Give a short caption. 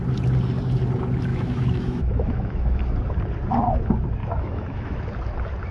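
Wind rumbling on the microphone out on open water aboard a bass boat, with scattered small clicks.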